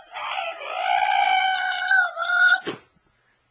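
A child's high-pitched voice crying out: a short cry, then a long held wailing cry of about two and a half seconds, ended about two and a half seconds in by a knock as a plush toy bumps the camera.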